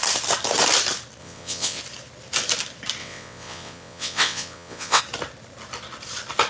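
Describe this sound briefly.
Clear plastic packaging sleeve rustling and crinkling as it is handled and opened.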